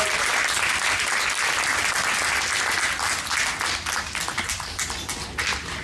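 Theatre audience applauding, a dense clapping that thins out and dies down gradually.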